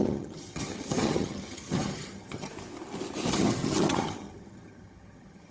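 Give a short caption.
Used winter boots being handled in a cardboard box: rustling and dull knocks of leather uppers and rubber soles against each other and the cardboard, in three bouts with short lulls between.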